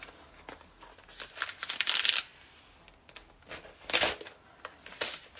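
Clear plastic protective wrap being peeled off a laptop's aluminium case, crinkling and crackling in a few separate bursts.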